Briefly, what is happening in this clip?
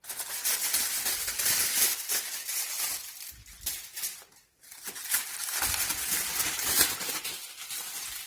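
Kitchen foil crinkling and crumpling as it is handled and pulled back from an oven-roasted chicken, in several stretches broken by short pauses.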